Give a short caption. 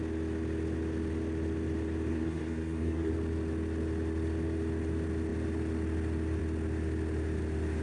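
Motorboat engine running steadily at one even pitch.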